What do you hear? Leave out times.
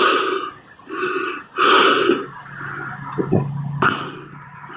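A person's breathing and mouth sounds while tasting a fizzy soda.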